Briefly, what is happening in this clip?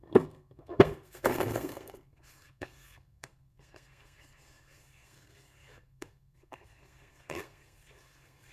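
Rubber balloon being squeezed and rubbed by hand in slime and foam beads.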